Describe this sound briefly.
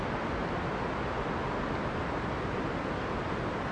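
Steady rush of flowing river water.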